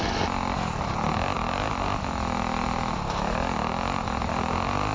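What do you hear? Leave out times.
Go-kart's stage 4 modified Predator 212 single-cylinder engine, built for about 9,000 rpm, run hard through a lap, revving up and falling off as the throttle is worked through the corners.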